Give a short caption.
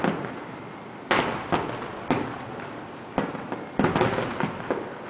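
Aerial firework shells bursting in quick succession.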